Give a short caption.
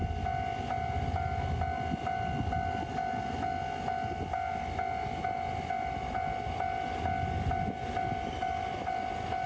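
Level-crossing warning bell ringing its repeated 'kan-kan' tone while a Toden Arakawa Line tram passes over the crossing.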